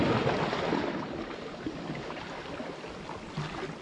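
Small sea waves washing and fizzing over seaweed-covered rocks at the water's edge, loudest at the start and easing off.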